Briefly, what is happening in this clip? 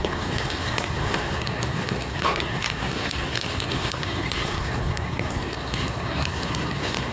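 Wood campfire crackling, with sharp pops scattered throughout.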